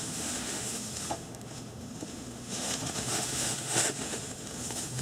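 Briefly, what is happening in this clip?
Bubble wrap crinkling and rustling as it is handled and pulled open, with a few sharp clicks along the way.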